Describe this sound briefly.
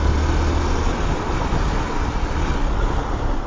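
Hero XPulse motorcycle riding on a rough road.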